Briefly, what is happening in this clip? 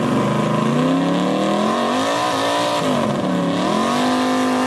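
A car engine running at a steady pitch.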